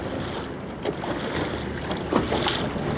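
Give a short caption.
Wind buffeting the microphone over choppy open sea, with water slapping and splashing around a small boat and surfacing humpback whales.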